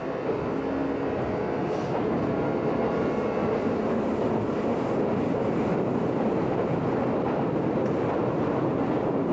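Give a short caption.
Keio 8000 series electric train heard from inside the car, above its Hitachi GTO-VVVF inverter.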